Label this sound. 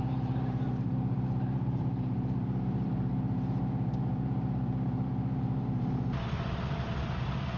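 fire engine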